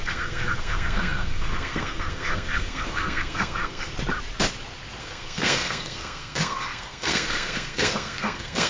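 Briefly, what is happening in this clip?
Ducks quacking.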